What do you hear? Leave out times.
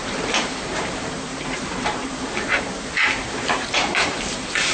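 A fork clicking and scraping against a bowl in irregular light taps while stirring crumbled cake into thick chocolate pudding.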